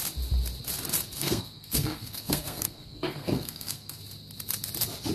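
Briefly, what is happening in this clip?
A kitten's claws scratching at a chenille fabric mat, mixed with the rustle of a feather wand toy, as the kitten pounces and bats at it.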